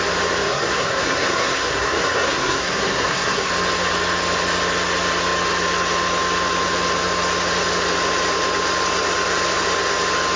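Mini combine rice mill running steadily under load, its 3 hp electric motor driving the grinder as it mills grain into powder: an even machine noise with a constant high tone.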